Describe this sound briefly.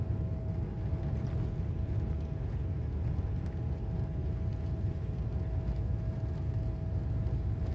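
Boeing 777-300ER's GE90 engines heard from the cabin while taxiing: a deep steady rumble.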